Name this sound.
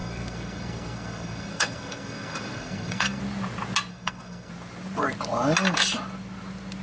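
bolt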